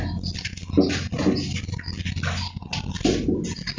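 Marker pen squeaking and scratching on a whiteboard in a run of short, quick strokes as a word is written by hand.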